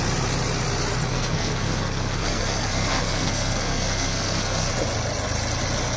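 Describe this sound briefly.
Deutz-Fahr Agromaxx 4050E tractor's diesel engine running steadily as it drives a round straw baler through the field.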